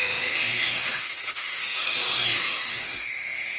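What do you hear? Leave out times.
Cordless angle grinder with a cut-off disc cutting through the sheet-steel side panel of a van, its motor whine wavering in pitch as the disc bites.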